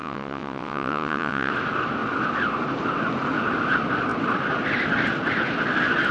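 A vehicle engine running steadily as a dubbed-in sound, getting louder about half a second in.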